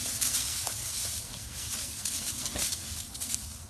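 Dry fallen leaves rustling and crunching in quick, irregular crackles as a large dog digs, pounces and scrambles through them, its paws scuffing the ground.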